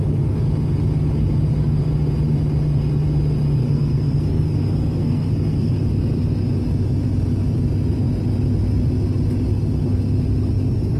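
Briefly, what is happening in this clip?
Cabin noise of an ATR 72 turboprop airliner on approach to land: the engines and propellers make a loud, steady drone with low humming tones.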